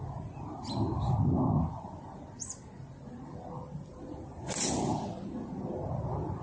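A 4 wood striking a golf ball off the tee: one sharp crack about five seconds in. Two brief bird chirps come earlier, over a low rumble of wind on the microphone that swells near the start.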